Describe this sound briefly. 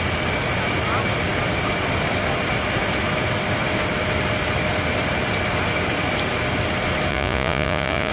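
Niagara Falls roaring steadily, an even rush of falling water that never changes, with indistinct crowd voices underneath.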